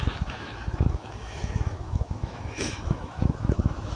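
Irregular soft low thumps and knocks from a hand-held camera being moved about, with a brief hiss about three seconds in.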